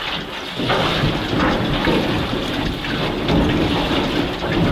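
River water rushing around a raft built of barrels: a loud, steady rush.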